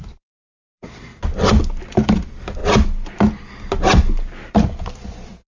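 Knife blade slitting and scraping the plastic shrink-wrap on a sealed trading-card box, with about six sharp knocks as the box and blade hit the table.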